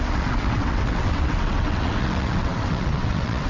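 Steady road traffic noise from cars on the street, with a strong low rumble.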